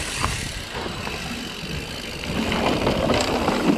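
Mountain bike riding fast down a dirt singletrack, picked up by an action camera: wind rushing over the microphone, tyres on dirt and the bike rattling and knocking over the bumps. It grows louder about two and a half seconds in as speed builds.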